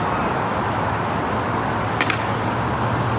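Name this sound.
background noise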